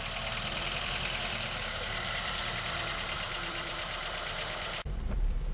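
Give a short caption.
A car coming closer.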